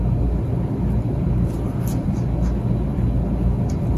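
Steady low rumble of background noise, with a few faint light ticks.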